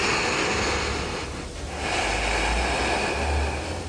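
Soft, slow breathing close to the microphone: two long, quiet breaths of about two seconds each, the second starting just after one and a half seconds in.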